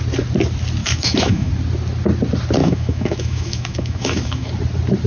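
Butter slime being kneaded and squeezed by hand, giving irregular soft sticky clicks and squishes, the sharpest a little after a second in.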